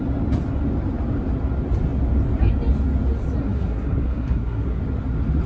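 Mercedes-Benz Citaro 2 city bus heard from inside while driving: a steady low engine rumble with road noise. There are a couple of light clicks or rattles, about half a second in and again about two and a half seconds in.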